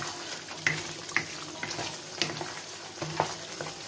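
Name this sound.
frying pan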